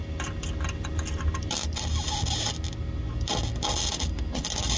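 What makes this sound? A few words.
MIG welder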